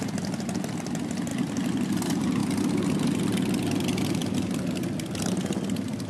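Several cruiser motorcycles riding past at low speed, engines running steadily and loudest a few seconds in. A higher steady tone comes in near the end.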